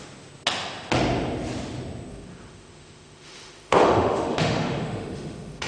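Foot stamps of a Baji quan form on a hard floor: about five sharp thuds that echo in a large bare hall, the loudest about four seconds in.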